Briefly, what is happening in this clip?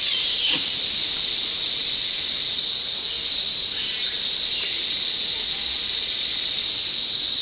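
Tropical rainforest insects.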